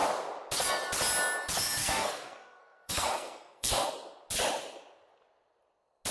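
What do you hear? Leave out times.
Tisas PX9 Gen 3 9mm pistol firing about ten shots, each with a decaying echo.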